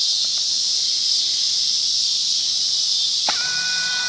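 A steady, high-pitched chorus of insects. Near the end a steady squeal of two or three pitches starts up over it.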